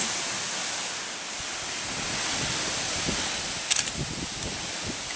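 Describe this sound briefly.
Sea surf washing against rocks.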